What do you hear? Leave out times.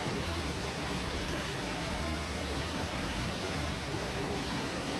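Verzasca River rapids rushing over rock slabs: a steady, loud wash of white water.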